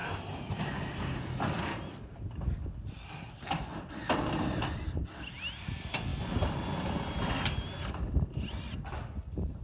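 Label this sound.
cordless drill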